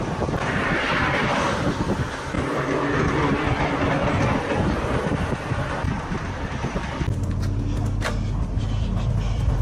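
Wind noise on the microphone and the riding noise of a bicycle moving along with a group of cyclists. About seven and a half seconds in, the sound changes to a steadier low rumble.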